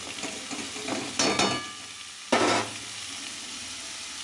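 Pumpkin pieces sizzling in hot oil in a metal kadai while a metal spatula stirs them, scraping against the pan. A ringing metal clink comes about one and a half seconds in and a louder scrape about a second later, then the frying sizzle goes on steadily.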